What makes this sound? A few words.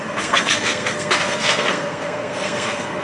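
kitchen items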